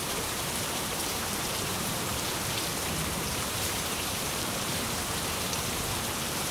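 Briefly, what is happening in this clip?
Steady rain falling.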